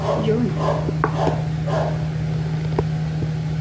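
Handling noise as the camera is moved: a sharp click a little over a second in and a softer one near three seconds, over a steady low hum and a woman's quiet speech.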